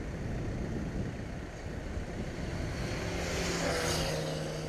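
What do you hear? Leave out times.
Wind on the microphone over the wash of surf on a rocky shore, with vehicles passing on the coastal road several times, each swelling up and fading away.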